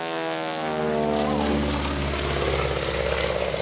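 Stearman biplane's radial engine and propeller passing close by, loudest in the first second with a rushing propeller noise, the engine note falling in pitch as it goes past, then settling into a lower steady drone as it moves away.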